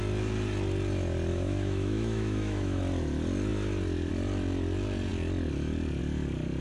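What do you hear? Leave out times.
Dirt bike engine running hard, its pitch rising and falling as the throttle is opened and closed.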